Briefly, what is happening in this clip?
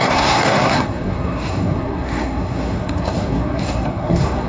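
Hand-cranked coffee grinder crushing coffee beans.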